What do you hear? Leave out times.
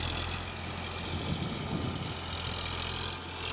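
Eicher 551 tractor's three-cylinder diesel engine running steadily under load while it drives a rotary tiller through dry soil.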